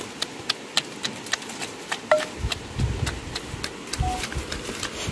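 Wooden pestle pounding tomatoes and chilies in an earthenware mortar: light, even knocks about three a second. A few duller low thumps come in the middle.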